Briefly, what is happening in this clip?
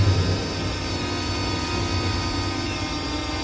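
Parrot Anafi quadcopter's propellers whining steadily while it hovers overhead, an even, unchanging multi-tone hum.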